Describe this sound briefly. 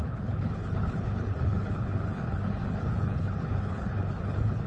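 Heavy rain and gusting wind heard from inside a car: a steady low rumble with a hiss of rain over it.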